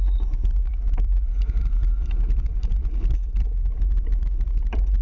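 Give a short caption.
Bicycle ride: steady low wind rumble on the microphone and tyre noise on the pavement, broken by scattered clicks and rattles from the bike going over bumps.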